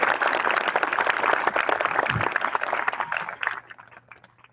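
Audience applauding, a dense patter of many hands that dies away about three and a half seconds in and leaves a few scattered claps.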